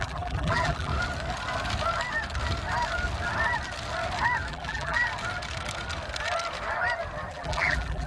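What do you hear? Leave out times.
A dense chorus of snow geese calling, many overlapping short honks and yelps.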